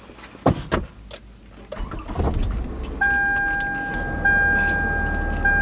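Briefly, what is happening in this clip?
A couple of knocks.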